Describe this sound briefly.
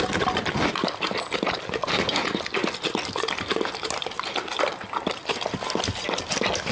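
A Doberman licking a plate clean close to the microphone.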